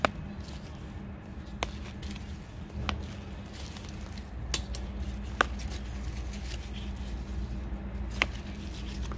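Hands picking tender island aster shoots: a handful of short, sharp snaps of stems breaking off, spaced one to three seconds apart, with light leaf rustling over a faint low hum.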